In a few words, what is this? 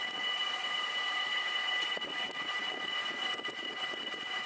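level crossing bells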